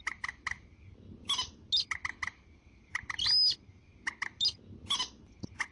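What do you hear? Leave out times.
Bird-lure recording of rail and moorhen calls.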